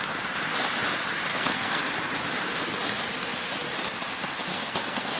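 Multi-nozzle ground firework fountain spraying sparks with a steady rushing hiss and fine crackle. A single sharper crack comes near the end.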